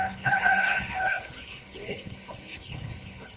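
Rooster crowing once near the start, a held call in three linked parts lasting about a second and a half, followed by short scattered clucks from the flock.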